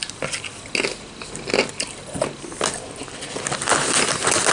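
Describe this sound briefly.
Close-miked crunching of Nacho Cheese Doritos tortilla chips being bitten and chewed, a string of sharp crisp cracks.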